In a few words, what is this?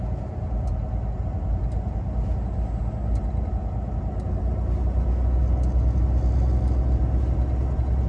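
truck engine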